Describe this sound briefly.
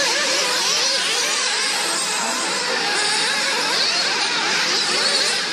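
Several nitro-engined radio-controlled model cars racing together, their small engines revving up and down over and over in an overlapping, ever-shifting buzz.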